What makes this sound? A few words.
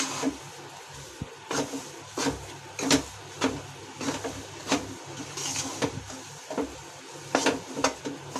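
spatula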